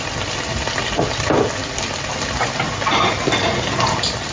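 Minced-beef kofta sizzling in a frying pan, cooking in its own fat with no oil added, with a few sharp clicks of utensils or a spice grinder.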